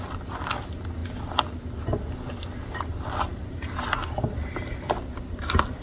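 Spatula folding a wet egg, bean-sprout and shrimp mixture in a glass bowl: faint squelching and crunching, with scattered clicks of the spatula against the glass, the loudest near the end.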